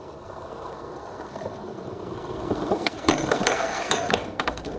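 Skateboard wheels rolling on asphalt, getting louder as the skater approaches. About two and a half seconds in there is a pop, then the trucks grind down a metal handrail with a gritty, ringing scrape. A hard impact comes near the end as he comes off the rail.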